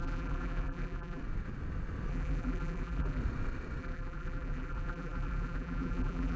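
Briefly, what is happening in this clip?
1973 Honda CB450's parallel-twin engine pulling under way with a slowly rising note.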